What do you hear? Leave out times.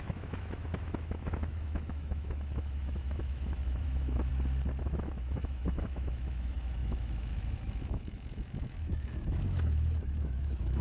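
A car driving over rough ground.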